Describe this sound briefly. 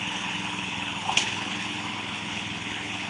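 Stihl MH 610 tiller's 212 cc four-stroke engine running steadily.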